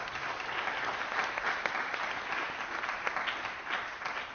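Audience applause in a hall: many people clapping at once, dying away near the end.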